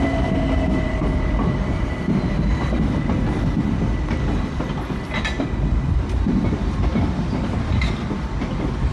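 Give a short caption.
An electric multiple-unit train, a London Overground Class 378, running along the platform.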